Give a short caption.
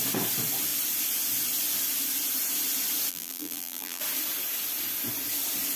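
Kitchen tap running into a sink while dishes are washed by hand.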